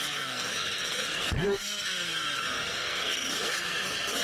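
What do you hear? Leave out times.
Two-stroke motocross bikes, a Husqvarna TC 85 among them, running on a dirt track. The engines buzz and rise and fall in pitch over and over as the riders work the throttle and shift.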